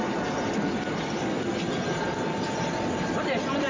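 MG70-8 dough ball divider rounder running: a steady mechanical noise with a thin, steady whine.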